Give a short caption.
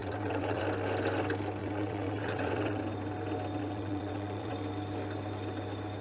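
Small benchtop drilling machine running steadily as a drill bit cuts into an aluminium bearing block, a constant motor hum with a whine.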